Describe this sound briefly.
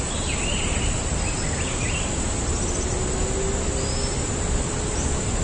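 Outdoor ambience dominated by a steady, high-pitched insect drone.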